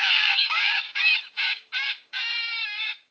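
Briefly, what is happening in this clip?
A high-pitched cackling call, repeated over and over with a fading echo, in two bouts.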